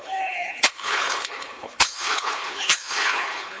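Three single-action revolver shots, about a second apart, each followed by the metallic ring of steel targets being hit.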